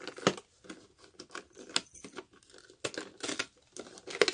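Cardboard advent-calendar door being torn open and the box handled: an irregular run of sharp tearing, crackling and clicking noises, loudest about half a second in and near the end.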